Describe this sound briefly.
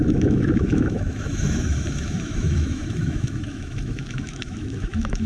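Scuba diver breathing through a regulator underwater, heard through the GoPro's housing: long, loud rumbling bursts of exhaled bubbles alternating with shorter hissing inhalations, about three breaths.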